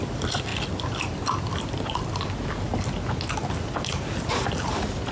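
A person biting into and chewing french fries, a scatter of short irregular clicks from the mouth.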